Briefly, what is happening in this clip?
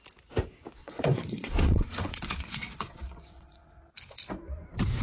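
Car keys jangling and small clicks of handling inside a car cabin.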